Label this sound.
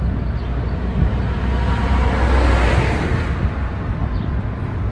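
road traffic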